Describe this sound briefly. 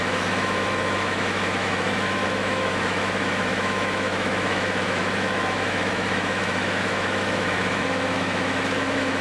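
Tractor-drawn TMR mixer wagon running as it discharges chopped green fodder through its side door: the tractor engine and the wagon's mixing machinery make a steady mechanical hum with a few constant whining tones.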